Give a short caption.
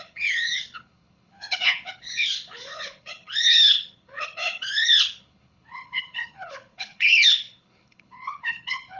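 Lutino Indian ringneck parakeet chattering: a string of short whistles, warbles and squawks that sweep up and down in pitch, with brief pauses between phrases.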